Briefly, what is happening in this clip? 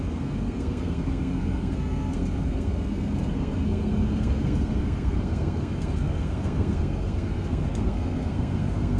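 Inside a city bus under way: a steady low rumble of engine and road noise.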